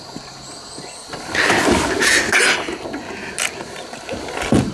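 Water splashing as a large black bass is grabbed by the lip and lifted out of the water by hand, with two louder splashes about two seconds in. A single sharp knock near the end.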